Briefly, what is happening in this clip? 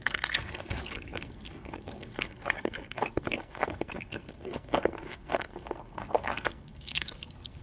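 Close-miked biting and chewing of crispy fried food from a skewer: a steady run of crackling crunches.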